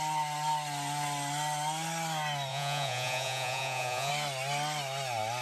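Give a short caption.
Stihl MS 461 two-stroke chainsaw cutting through a large tree trunk at full throttle.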